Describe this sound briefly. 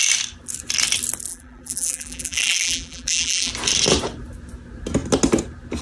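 Hands rummaging through a box of small hard-plastic toys and plastic surprise eggs: repeated bursts of plastic pieces clattering and rattling against each other, with sharp clicks as capsules are picked up and handled.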